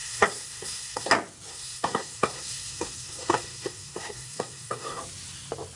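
Wooden spatula scraping and knocking on a nonstick frying pan, about two strokes a second, as onions and ground spices are stirred and fried with a splash of water, over a steady sizzle.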